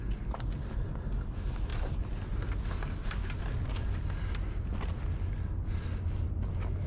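Wind buffeting the microphone, a steady low rumble, with scattered small clicks and knocks throughout.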